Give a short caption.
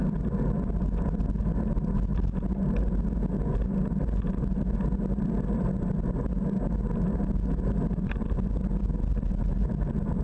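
Steady wind rush and rolling road rumble on the microphone of a bicycle-mounted camera while riding on pavement, with a few short knocks from bumps in the road.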